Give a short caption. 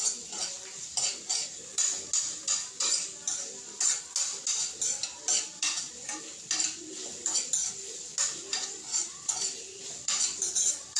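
Diced food sizzling in oil in a frying pan while a utensil stirs it, with quick repeated clicks and scrapes of the utensil against the pan over a steady frying hiss.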